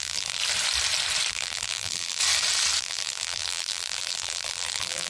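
Freshly added sliced onions and dried red chillies sizzling in hot oil in a kadhai: a steady frying hiss that swells about one and a half seconds in.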